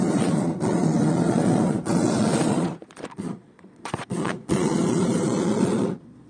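Hot-air balloon propane burner firing: a long blast of about three seconds, a few short bursts, then a second blast of about a second and a half that cuts off near the end.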